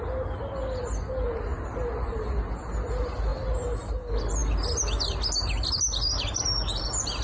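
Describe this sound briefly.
Dunnock singing.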